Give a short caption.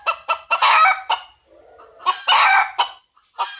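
Red junglefowl rooster calling in repeated bursts of rapid clucking notes separated by short pauses.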